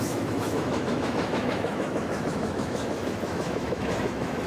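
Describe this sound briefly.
Intermodal freight train's double-stack well cars rolling past steadily, wheels clicking over the rail joints, with brief high-pitched wheel squeals now and then as the cars round the curve.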